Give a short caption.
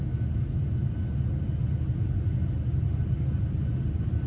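Steady low rumble of a Boeing 737-800's CFM56-7B jet engines and rushing air, heard inside the cabin during the climb after take-off.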